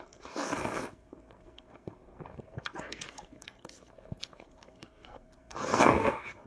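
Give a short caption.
A man slurping ramen noodles and chewing close to the microphone: several loud slurps.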